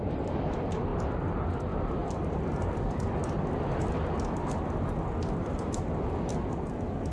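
Wood fire crackling: scattered sharp pops and snaps at irregular intervals over a steady low rush.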